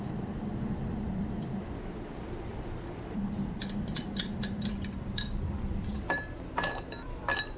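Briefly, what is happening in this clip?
A metal spoon stirring in a drinking glass, clinking against its sides: scattered separate clinks.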